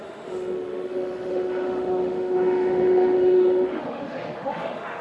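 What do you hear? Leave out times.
CNC wheel diamond-cutting lathe running, taking a light 0.1 mm pass on an alloy wheel.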